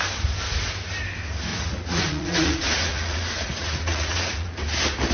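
Plastic bag rustling and being handled in a run of crackles, with a brief low voice sound about two seconds in.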